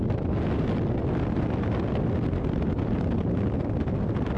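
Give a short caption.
Freefall wind blasting over a skydiver's camera microphone: a loud, steady, deep rush of noise.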